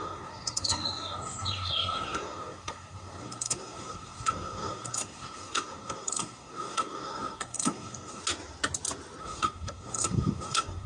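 Sharp metal clicks of a hand ratchet wrench working the exhaust manifold nuts, coming singly and in short irregular runs. A bird chirps briefly about a second in, and a low rumbling noise rises near the end.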